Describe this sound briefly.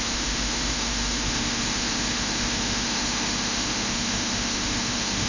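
Steady hiss with a faint constant electrical hum and no other sound: the noise floor of a silent amateur film transfer.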